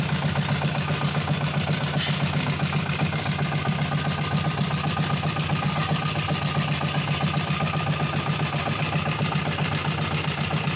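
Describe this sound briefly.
A 16 hp stationary diesel engine running with a steady, even beat.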